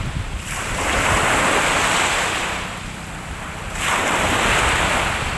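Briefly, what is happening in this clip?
Small sea waves washing in on the shore.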